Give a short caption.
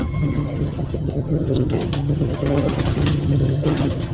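Domestic pigeons cooing in a loft, low repeated coos throughout, over a low steady hum.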